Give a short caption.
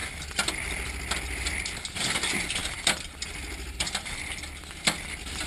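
Onboard sound of an off-road trophy truck driving fast over a rough dirt trail: heavy wind buffeting on the microphone, the truck running underneath, and frequent knocks and rattles from the chassis over the bumps.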